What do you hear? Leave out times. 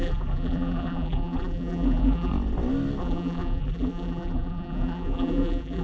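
Yamaha YZ250X two-stroke dirt bike engine being ridden on a dirt trail, its pitch rising and falling over and over with the throttle.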